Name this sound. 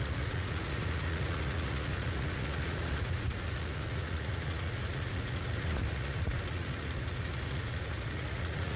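fire engine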